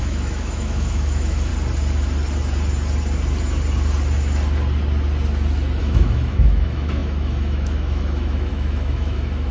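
Steady low rumble of an idling engine, with two brief low thumps about six seconds in.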